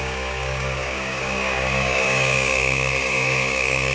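ARB twin on-board air compressor running under load, filling two tires at once: a steady mechanical hum with a regular pulsing about twice a second and a steady high whine.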